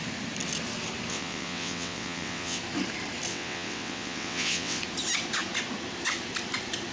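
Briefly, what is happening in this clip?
Pomeranian puppy gnawing and chewing a piece of raw chicken.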